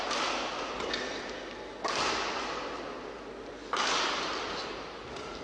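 Badminton rackets striking a shuttlecock in a rally: three sharp smacks about two seconds apart, each ringing on in the reverberant sports hall.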